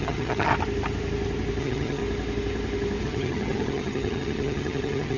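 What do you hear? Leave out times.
A steady machine hum with a constant tone, unchanged throughout.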